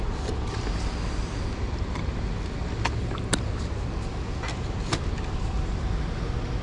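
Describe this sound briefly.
Road traffic heard from a moving bicycle, with wind noise on the microphone.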